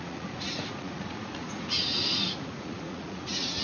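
A northern mockingbird giving harsh, raspy scolding calls, three faint calls about a second or so apart, the middle one the longest, as it mobs a cat.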